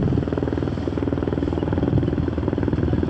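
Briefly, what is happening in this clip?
A motorboat engine running steadily, with wind on the microphone.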